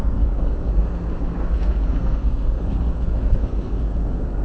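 Steady engine and road rumble inside a moving police car's cabin at road speed, with one sharp click a little before three and a half seconds in.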